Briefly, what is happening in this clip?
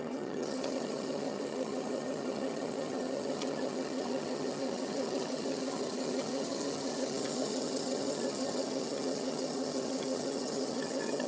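Potter's wheel turning while a loop trimming tool shaves clay off a spinning pot.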